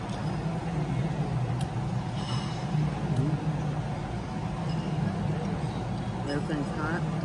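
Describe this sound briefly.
Dining-room background: a steady low hum with a faint murmur of distant voices.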